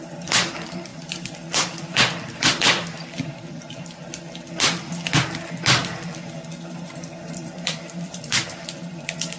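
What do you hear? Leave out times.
Wood fire crackling in a stove: irregular sharp pops and snaps, a few of them loud, over a steady low hum.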